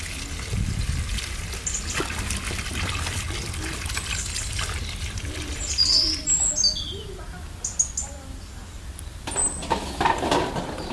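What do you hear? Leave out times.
Water pouring from a garden tap into a basin while bell peppers are rinsed and splashed about in it. Birds chirp several times in short bursts.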